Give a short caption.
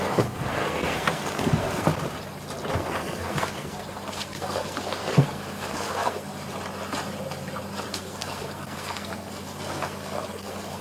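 Elephant herd drinking at a waterhole: faint trickling and splashing of water over a steady low hum, with a few short clicks now and then.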